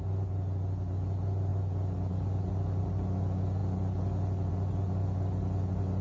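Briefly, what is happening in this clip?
2015 Audi RS5's 4.2-litre V8, breathing through JHM race headers, non-resonated downpipes and a 2.75-inch catback, cold-started.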